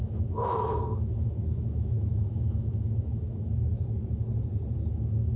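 A single short, sharp breath about half a second in, taken nervously just before attempting a backbend, over a steady low hum.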